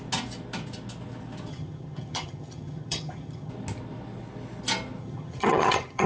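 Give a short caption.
Scattered clicks and a few sharp knocks over a steady hum.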